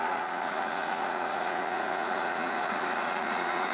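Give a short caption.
Hovercraft rescue boat's engine and propeller fan droning steadily as the craft runs across the water.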